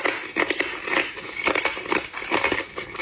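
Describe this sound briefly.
Close-up crunching of thin, hard clear ice discs being bitten and chewed.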